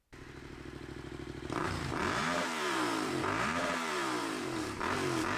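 Parallel-twin motorcycle engine with a carbon slip-on exhaust, idling and then revved in three throttle blips. Each blip rises sharply in pitch and falls back to idle.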